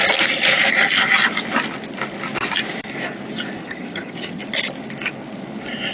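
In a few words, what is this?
rustling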